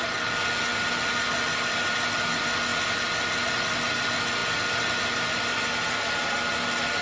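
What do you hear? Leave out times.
VCR reel drive of an LG V194H DVD/VCR combo fast-winding a T-120 VHS cassette, a steady mechanical whir.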